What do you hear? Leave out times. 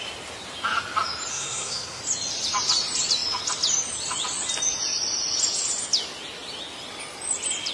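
Wild birds calling in a dense, overlapping chorus of quick downward-sweeping chirps and short trills.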